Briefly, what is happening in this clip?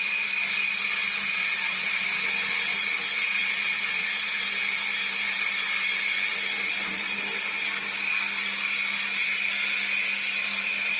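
Bosch GWS 8-100 CE angle grinder, converted to drive a 7-inch circular saw blade, running at low speed and cutting along a wooden board.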